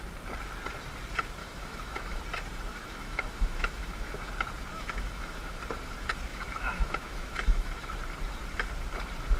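Dragon boat paddles catching and pulling through the water in a quick, steady rhythm of short splashing strokes, somewhat under two a second, a few of them louder, over low wind rumble on the microphone.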